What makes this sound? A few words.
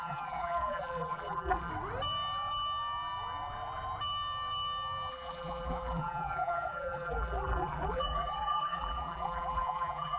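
siren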